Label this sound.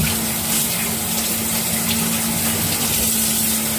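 water tap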